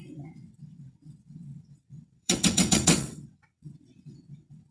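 A cooking spoon rapped against a frying pan of onions, making a quick burst of about six sharp clacks in under a second. Under it runs a low, steady rumble.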